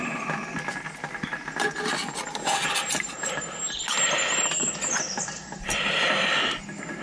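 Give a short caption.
Metal tongs and the stainless steel lid of a Zebra billycan clinking against the pot as the lid is handled and refitted.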